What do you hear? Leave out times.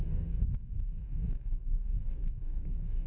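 Steady low road and engine rumble inside the cabin of a moving Ford car.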